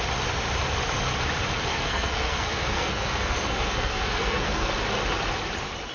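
Steady forest ambience: an even rushing noise with thin, unbroken high insect tones above it, fading a little near the end.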